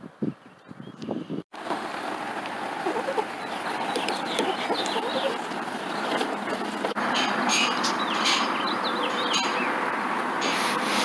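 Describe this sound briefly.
Small birds chirping over a steady outdoor hiss.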